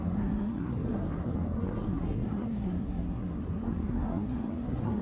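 Motorised bangka's engine running steadily as the boat cruises, a constant drone with a held hum, with wind buffeting the microphone.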